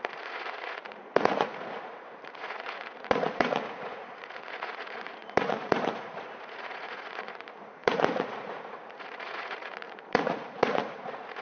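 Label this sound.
fireworks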